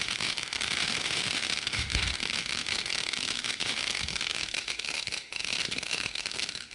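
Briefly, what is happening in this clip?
Ground fountain firework spraying sparks: a loud, steady hiss shot through with rapid crackling that keeps going without a break.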